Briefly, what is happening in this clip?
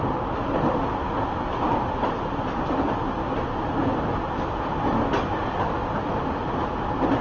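JR East E501 series electric train running at speed, heard inside a motor car at the car end.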